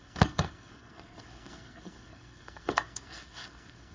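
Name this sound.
chainsaw housing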